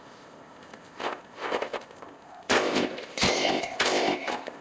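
A shotgun fires four shots in quick succession, starting about halfway in, and steel targets ring after the hits. Before the shots there are a few light clicks of handling.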